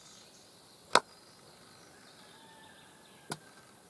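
Two sharp clicks about two and a half seconds apart, the first much louder than the second, over a faint outdoor background.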